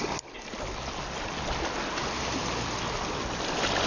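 Small ocean waves washing and swirling over lava rock at the shoreline, a steady rushing wash with a brief lull about half a second in.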